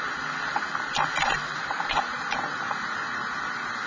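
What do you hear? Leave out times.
Water splashing around a scuba diver entering the sea.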